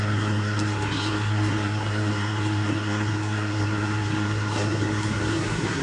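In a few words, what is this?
road roller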